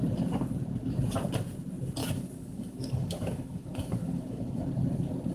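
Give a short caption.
Two Chihuahuas play-growling at each other in a continuous low, rattling growl.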